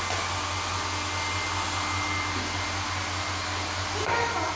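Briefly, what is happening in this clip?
Small handheld hair dryer running steadily, blowing on a puppy's wet fur, a steady rush of air with a thin whine.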